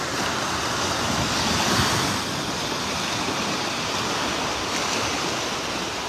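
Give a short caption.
Small surf washing onto a sandy beach.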